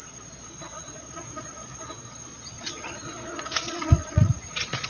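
Steady high-pitched buzzing of insects in the riverside vegetation, with two brief low thumps a little after four seconds in.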